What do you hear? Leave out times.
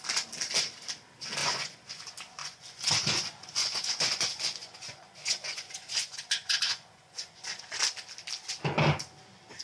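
Small plastic bags of diamond-painting beads crinkling and rustling as they are handled, with scissors snipping a bag open.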